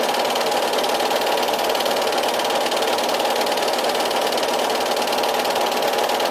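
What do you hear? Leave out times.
8mm film projector running steadily, an even mechanical whir.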